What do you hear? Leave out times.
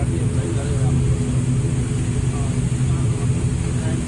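Turboprop engine and propeller heard from inside the airliner's cabin, running steadily at low power while the plane taxis after landing: a loud, even drone with a low hum and several steady tones.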